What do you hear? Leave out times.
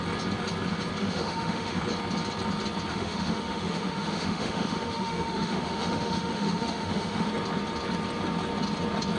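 A feed pellet mill driven by an electric motor runs steadily, pressing feed mash into pellets, with a constant hum and steady whine.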